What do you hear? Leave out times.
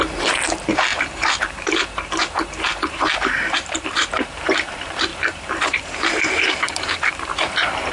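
Close-miked chewing of a mouthful of fried rice, with steady wet smacks and sticky clicks of the mouth and tongue.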